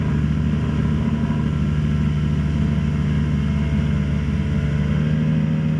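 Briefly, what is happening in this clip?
Motorboat engine running steadily at speed.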